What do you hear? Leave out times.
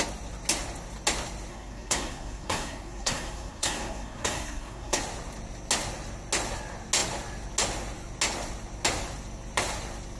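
Bolo knife hacking at woody tree branches.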